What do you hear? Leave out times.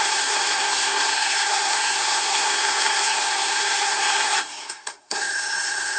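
Metal lathe running, its spindle turning a rusty steel bar with a steady hum.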